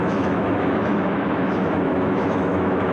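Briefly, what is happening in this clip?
Formation of Aermacchi MB-339 PAN jet trainers flying overhead, their turbojet engines giving a loud, steady rushing noise.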